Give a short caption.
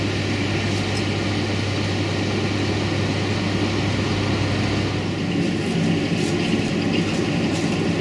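Steady machinery noise at an airport gate.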